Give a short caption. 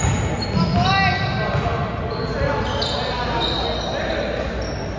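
Sounds of a basketball game in a large gym: the ball bouncing on the hardwood court, short high sneaker squeaks, and indistinct voices of players and spectators calling out, all echoing in the hall.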